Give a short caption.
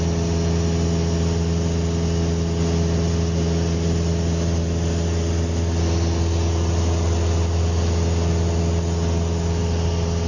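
Steady drone of a light plane's engine and propeller in level flight, heard from inside the cabin, over a constant hiss of rushing air.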